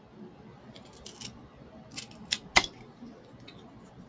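Tin snips cutting through a jumbo wooden craft stick: a few faint clicks about a second in, then sharp cracking snaps as the blades bite through the wood. The loudest snap comes just before the three-second mark.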